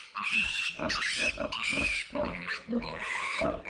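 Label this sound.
piglet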